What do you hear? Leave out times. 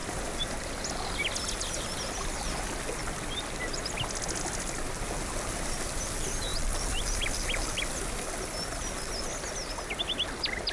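Small birds chirping in short, scattered calls over a steady hiss of running water.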